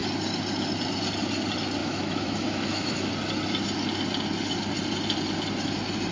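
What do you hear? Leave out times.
Heavy vehicle engine running steadily at a constant low pitch, without revving.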